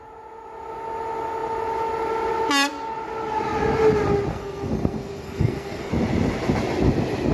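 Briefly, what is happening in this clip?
A locomotive hauling a freight train of hopper wagons passes.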